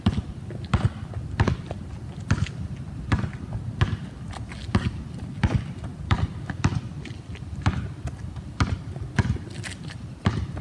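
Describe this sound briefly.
Basketball dribbled on asphalt.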